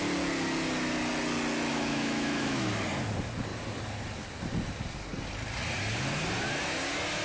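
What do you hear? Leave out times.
A lifted Dodge four-wheel-drive truck's engine revving up and down over and over as it pushes through deep, wet snow.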